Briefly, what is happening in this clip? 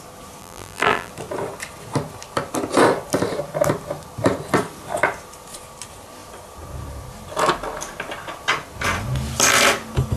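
Plastic K'nex rods and connectors clicking and knocking as they are snapped together and handled, in irregular clusters of sharp clicks.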